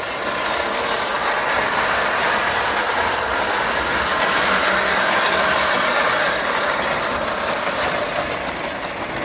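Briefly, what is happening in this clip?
Bing gauge 1 electric toy train running steadily on tinplate track.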